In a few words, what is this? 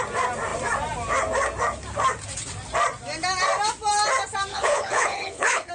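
dog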